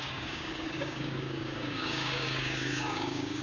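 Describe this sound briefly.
Street traffic: a motor vehicle's engine running close by with a steady hum.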